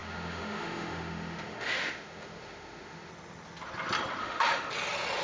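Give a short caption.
Small 5.5 hp petrol engine driving a grass chopper, running steadily at low speed.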